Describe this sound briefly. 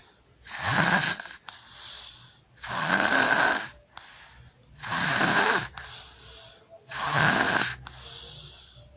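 A young girl snoring loudly in her sleep.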